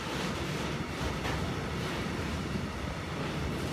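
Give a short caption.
Container freight train's wagons rolling past on the track: a steady rumble of wheels on rail with sharp clicks over rail joints now and then.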